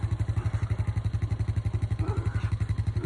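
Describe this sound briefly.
An engine running steadily at idle with a fast, even throb. A few short high whines sound over it.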